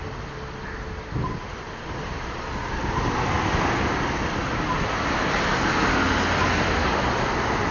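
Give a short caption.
Road traffic passing on a city street.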